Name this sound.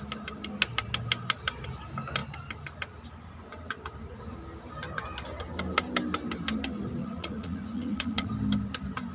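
ticking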